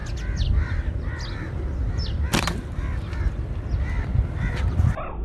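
Birds calling over and over in the tree, short repeated calls with a few quick falling whistles, over a low rumble of wind on the microphone. A single sharp snap stands out about two and a half seconds in.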